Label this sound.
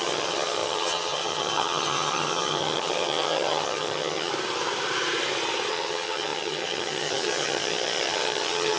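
vehicle engine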